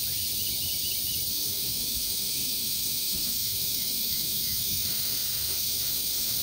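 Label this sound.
insects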